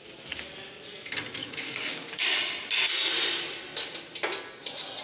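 A black spray hose being handled and fed through the hose guide of a stainless-steel hose-reel frame. Scattered clicks and knocks, with two loud scraping rushes a little past two and three seconds in, the second fading away.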